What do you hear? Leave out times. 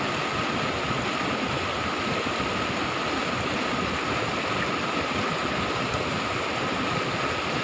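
Small forest waterfall and stream cascading over rocks: a steady rush of water, with a thin, steady high-pitched tone running through it.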